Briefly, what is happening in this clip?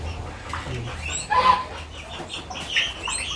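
Chickens and chicks in a pen, many short peeps and clucks overlapping as they gather at feeding time.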